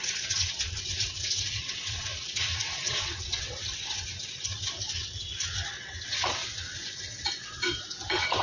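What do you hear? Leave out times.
Beaten egg with chopped onion sizzling in oil on a flat iron griddle (tawa).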